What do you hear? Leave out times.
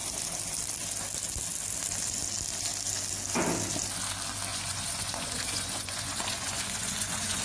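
Chicken breasts sizzling steadily in oil on a ridged grill pan, over a low steady hum.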